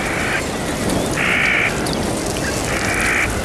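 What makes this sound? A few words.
plastic sheet, ducks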